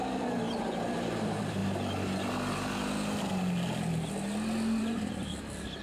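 Small engine of a children's quad bike running as it is ridden, its pitch rising and falling with the throttle. It is loudest about four and a half seconds in, then fades a little as the quad moves away.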